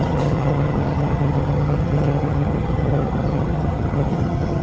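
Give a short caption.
Engine and road noise of a Toyota Crown sedan heard inside the cabin, pulling at full throttle without gaining much speed.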